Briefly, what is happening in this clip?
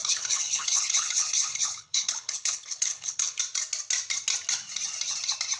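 A metal utensil beating an egg wash of egg, milk and pepper in a small ceramic bowl: rapid, quick clicks against the bowl.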